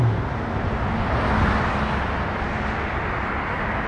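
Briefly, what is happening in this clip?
Road traffic.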